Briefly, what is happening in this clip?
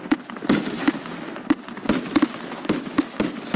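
Aerial firework shells bursting in quick succession, each sharp bang trailing off in a fading rumble.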